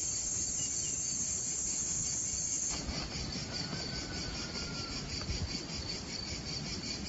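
Crickets chirping: a steady high trill that stops abruptly about two and a half seconds in, leaving fainter pulsing chirps.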